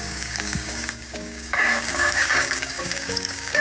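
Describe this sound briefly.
Pork belly strips and chopped garlic sizzling in hot oil in a nonstick frying pan, stirred with a spoon.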